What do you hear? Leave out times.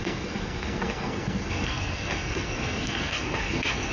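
Scattered light clicks and clinks of small metal parts and hand tools being handled on a workbench.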